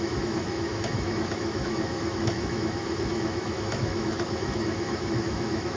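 3D printer printing at high speed: a steady whir of fans and motors, with faint ticks now and then.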